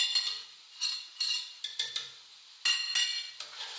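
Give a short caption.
A metal spoon clinks and scrapes sharply against a plate and a metal cooking pot as spices are knocked into it, with several ringing strikes.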